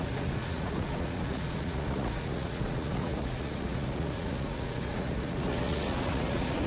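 Small motorboat under way: its engine runs steadily under a loud rush of wind on the microphone and water along the hull. The wind and water noise gets louder about five seconds in.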